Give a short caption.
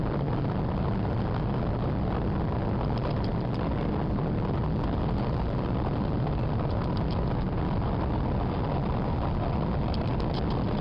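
MBTA Red Line subway train running through a tunnel, heard from inside the car: a loud, steady rumble of wheels on the rails.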